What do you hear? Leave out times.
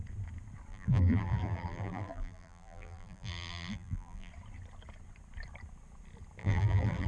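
Scuba diver breathing on a regulator underwater: a hissing inhalation through the demand valve alternates with a low gurgling burst of exhaled bubbles, about seven breaths in all. Small metallic clicks in between come from a hand tool tightening the screws of a propeller-shaft zinc anode.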